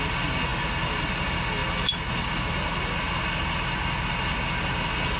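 One sharp metallic clink about two seconds in, from a homemade steel shelf-bracket puller screwed to the axle flange being worked against the metal, over a steady low hum.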